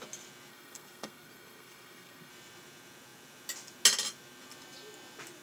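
Spoon and fork clinking against plates and a metal soup bowl while eating: a few light scattered taps, with a louder clatter about three and a half seconds in.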